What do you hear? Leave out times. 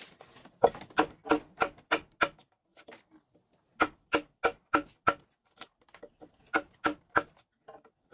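Repeated sharp knocks of a tool striking a wooden pole, in bursts of several quick blows with short pauses between, each knock with a brief woody ring.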